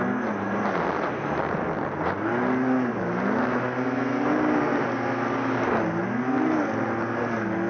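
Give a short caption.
1100T snowmobile engine revving up and down over and over as the throttle is worked under load in deep snow.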